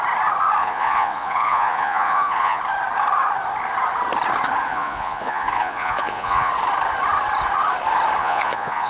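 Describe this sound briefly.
A great flock of common cranes calling in flight: a dense, unbroken chorus of many overlapping trumpeting calls.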